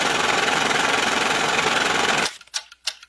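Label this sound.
mechanical rattle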